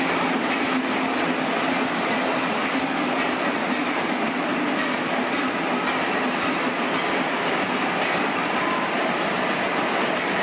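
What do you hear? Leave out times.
Vintage stationary engines running with a steady, dense mechanical clatter.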